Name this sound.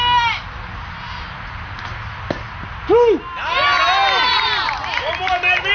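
crowd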